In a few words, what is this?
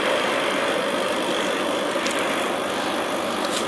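forge fire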